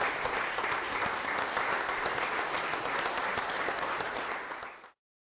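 Audience applauding, dense overlapping hand claps, cutting off abruptly about four and a half seconds in.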